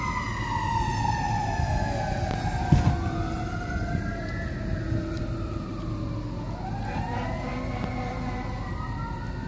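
Two or more emergency-vehicle sirens wail at once, their pitches slowly rising and falling out of step with each other over a low rumble. There is a single thump about two and a half seconds in.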